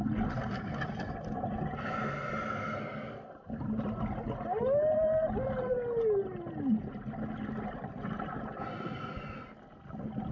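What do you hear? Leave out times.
A diver breathing underwater.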